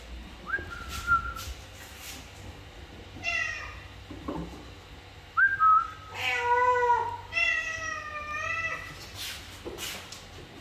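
A person whistling short calls to a cat, and a domestic cat meowing several times in reply. Brief whistles come at the start, about half a second in and about five seconds in; a falling meow about three seconds in is followed by two longer meows between about six and nine seconds in.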